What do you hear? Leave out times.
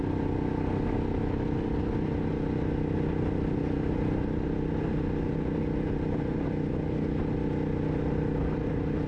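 2006 Arctic Cat 500 ATV's single-cylinder four-stroke engine running while being ridden.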